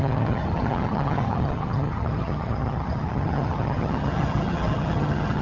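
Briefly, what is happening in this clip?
Road traffic noise: a steady mix of vehicle engines running and passing.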